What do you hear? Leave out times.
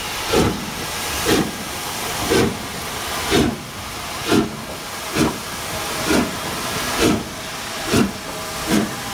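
LMS Stanier Black Five 4-6-0 steam locomotive 45428 pulling away from a stand. A steady hiss of steam comes first.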